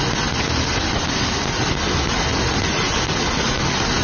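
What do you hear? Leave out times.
A narrow, high-pressure water jet from a hose nozzle blasting onto wet concrete, a steady hiss, washing algae off the slippery floor.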